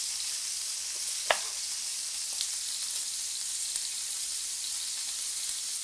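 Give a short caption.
Pork belly frying in a pan with a steady sizzling hiss.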